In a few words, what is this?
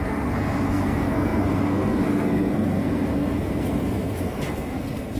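diesel locomotive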